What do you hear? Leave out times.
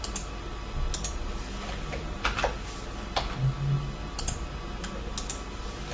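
Computer keyboard key presses and mouse clicks, about nine short, sharp clicks spread irregularly.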